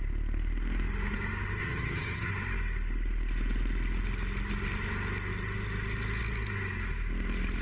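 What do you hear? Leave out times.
Harley-Davidson Ironhead XL1000 Sportster's air-cooled V-twin heard while riding.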